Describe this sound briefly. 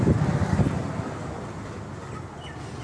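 Bus on the move.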